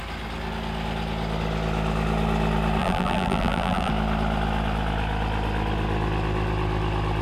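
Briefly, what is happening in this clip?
Ram heavy-duty pickup's Cummins diesel engine idling with a steady low rumble.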